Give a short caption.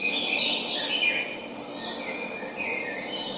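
Birdsong: several birds chirping and twittering in quick, overlapping calls over a steady low hiss, as a played-back forest soundscape.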